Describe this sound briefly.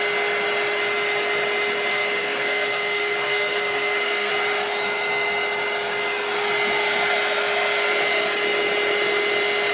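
Handheld craft heat tool (embossing heat gun) running steadily to dry wet marker ink on a canvas: a continuous blowing hiss with a steady high whine.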